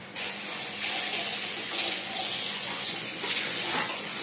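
Kitchen tap running into a steel sink, turned on about half a second in and then flowing steadily, with one short clink of a utensil near the middle.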